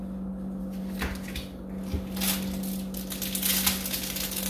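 Plastic packaging crinkling and rustling in irregular handfuls as lab items are handled out of a cardboard box, busiest in the second half. A steady low hum runs underneath.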